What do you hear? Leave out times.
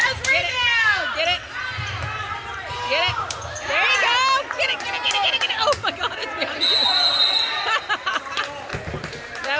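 Indoor basketball game: sneakers squeaking on the hardwood gym floor and the ball bouncing, with spectators' voices.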